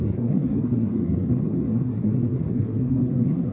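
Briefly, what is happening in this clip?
Jet airliner's engines at takeoff thrust, heard inside the cabin as a loud, steady low rumble through the takeoff roll and initial climb.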